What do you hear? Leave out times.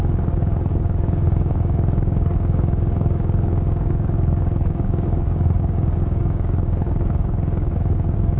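Motorcycle engine running at a steady cruise, heard from the rider's seat, its note holding unchanged throughout.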